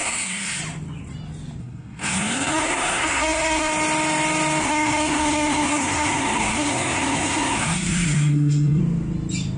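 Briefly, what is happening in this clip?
Corded impact drill boring slowly into a hard, dry wood trunk.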